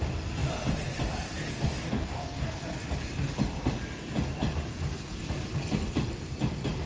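Hanshin Railway local train pulling out of the station past the platform: a steady low rumble with wheels clicking and knocking over the rail joints as it picks up speed.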